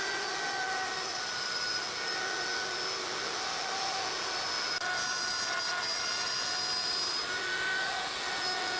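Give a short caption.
A power tool working wood, its motor whine wavering in pitch as it is pushed through the cut.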